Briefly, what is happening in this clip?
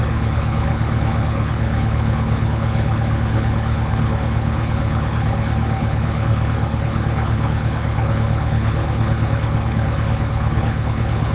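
A steady low machine hum with a few overtones, unchanging in pitch and level.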